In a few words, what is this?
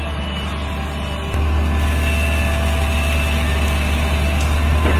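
excavator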